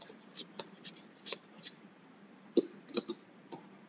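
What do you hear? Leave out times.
Soft scratching of a paintbrush in short strokes across paper.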